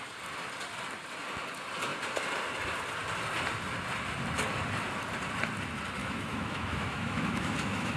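Steady rain falling, with a low rumble of thunder swelling from about two seconds in and strongest near the end.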